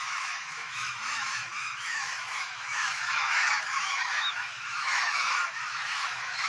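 A large flock of demoiselle cranes calling in flight overhead: many overlapping calls blend into a dense chorus, which grows louder about three seconds in.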